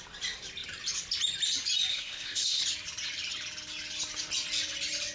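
A colony of lovebirds calling together: many short, high-pitched squawks and chirps overlapping in a constant chatter.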